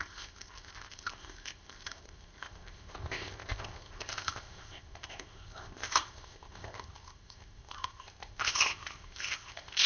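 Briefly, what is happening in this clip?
A dog chewing strawberry-flavoured puffed rice sticks, with crisp crunches coming in quick irregular runs.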